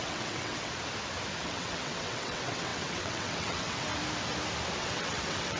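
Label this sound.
waterfall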